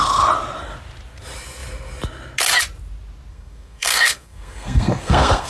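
Two camera-shutter clicks about a second and a half apart, the sound of a phone taking photos. Muffled handling noise follows near the end.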